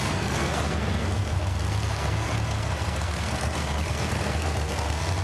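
Demolition derby car engines running with a loud, steady low rumble.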